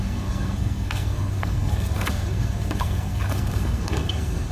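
Steady low hum of store background noise, with a few sharp clicks and taps from hanging costumes and their plastic hangers being handled.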